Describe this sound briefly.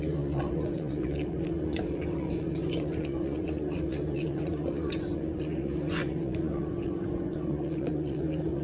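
Close-up chewing and biting of barbecue rib meat and bread, with many small wet mouth clicks. A steady low hum runs underneath.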